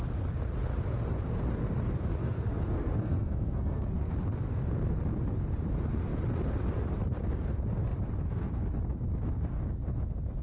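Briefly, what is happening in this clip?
Wind rushing over the microphone of a moving motorcycle, loud and steady, with the motorcycle's engine and road noise underneath.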